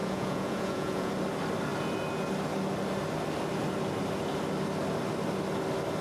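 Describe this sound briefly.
Five-axis CNC machining center milling a metal part: the spindle and cutter make a steady loud noise under spray.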